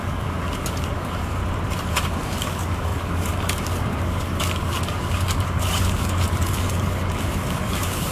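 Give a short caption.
Cabin noise inside a Renfe AVE Class 102 (Talgo 350) high-speed train running at speed: a steady low hum and rumble under an even rush of air and track noise.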